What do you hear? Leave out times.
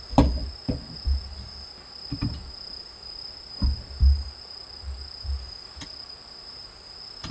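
Camping gear handled on a wooden table: knocks, clicks and metal clinks as a gas canister is fitted to a small burner and a wire grill grate and metal pot are set on it.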